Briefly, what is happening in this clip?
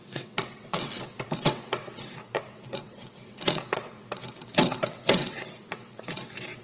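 A spoon scraping and knocking around inside a young coconut shell in short, irregular strokes, scooping out the last thin, soft meat.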